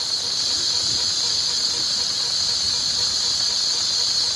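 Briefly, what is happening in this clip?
Steady high-pitched insect chorus, one continuous drone without pauses.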